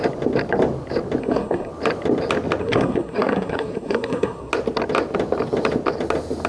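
Irregular light clicks and knocks of a Thule Xsporter Pro ladder-rack clamp being fitted and hand-tightened onto a pickup's bed rail.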